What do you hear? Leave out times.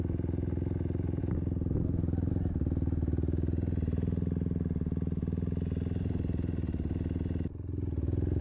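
Small single-cylinder dirt bike engine running steadily under way, its pitch shifting a little with the throttle.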